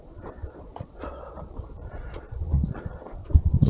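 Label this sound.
bird, breathing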